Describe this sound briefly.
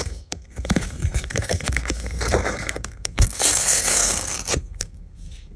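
Panini paper stickers and a foil sticker packet handled by hand: irregular rustles and light taps as stickers are flicked through.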